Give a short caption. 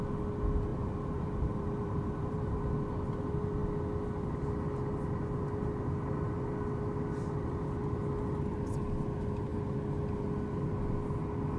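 Cabin noise of a Boeing 737 MAX 8 taxiing: its CFM LEAP-1B engines at idle give a steady tone over a low rumble.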